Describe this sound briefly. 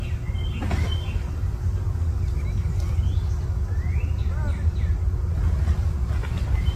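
Outdoor ambience: a steady low rumble.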